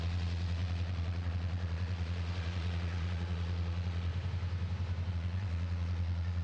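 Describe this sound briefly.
CSX diesel-electric locomotives running with a steady low engine drone as they move a string of covered hoppers slowly through the yard.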